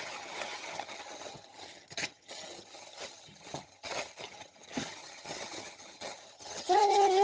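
Clear plastic wrapping crinkling and crackling as hands tear and crumple it off a box, with many short crackles. Near the end a steady held tone sounds for about a second and a half.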